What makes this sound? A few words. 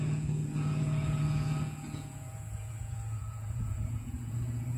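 engine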